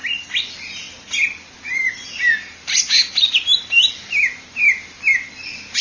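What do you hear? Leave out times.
Caged male leafbird (cucak ijo) singing in full voice: a rapid, varied run of chirps, whistles and falling slurred notes, broken by a few short pauses.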